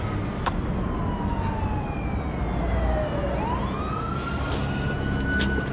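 Police car siren wailing, its pitch sliding slowly down and then sweeping back up about three seconds in, with a single sharp click about half a second in.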